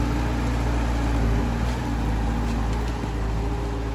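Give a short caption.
LKT 81 Turbo skidder's diesel engine pulling under load as the machine drags a whole tree, roots and all, across the forest floor.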